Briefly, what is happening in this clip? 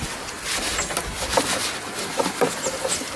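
Dry twigs and brush crackling and snapping as cut branches are handled, with about five sharp snaps over faint rustling.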